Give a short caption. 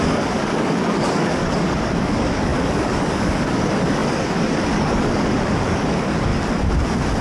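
Whitewater river rapids rushing around an inflatable raft, a steady dense noise.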